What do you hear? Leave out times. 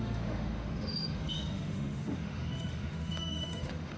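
Diesel engine of a school bus running, its low pitch shifting up and down in steps.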